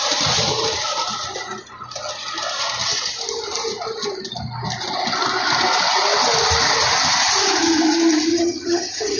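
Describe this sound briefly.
Electric model train running on metal track.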